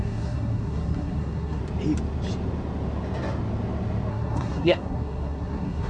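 Car engine idling at a drive-thru window: a steady low hum, with faint voices and a brief spoken word about four and a half seconds in.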